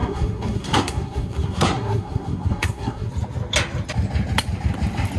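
Diesel engine running with a rapid low chugging, with sharp clacks or knocks about once a second over it.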